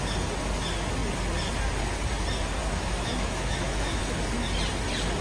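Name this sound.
bird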